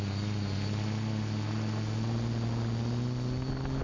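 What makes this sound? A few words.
quadcopter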